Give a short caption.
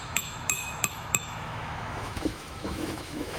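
A tent peg being hammered into the ground with a peg hammer.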